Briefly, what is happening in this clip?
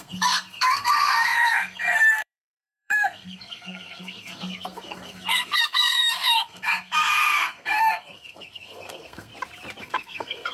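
Young roosters crowing in strained, scratchy bursts between clucks.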